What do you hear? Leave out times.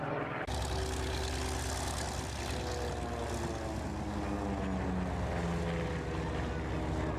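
Propeller aircraft flying a display pass, its piston engine note sliding up and down in pitch as it comes and goes.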